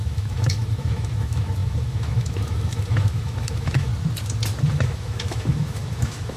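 Homemade waste motor oil burner running: a steady low rumble of the burning oil vapours, with scattered sharp clicks and ticks, the loudest about three and a half seconds in.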